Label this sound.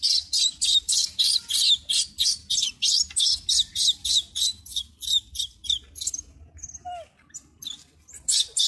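animal chirping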